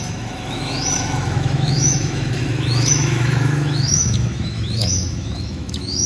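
Downy bird-of-prey nestling calling over and over, thin high squeals that slide downward, about every half second, over a low steady rumble.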